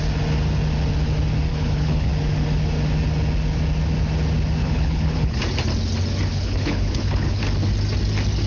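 A vehicle's engine runs steadily while it drives over a rough dirt field track. About five and a half seconds in, the engine note drops lower, and after that the body rattles and knocks over the bumps.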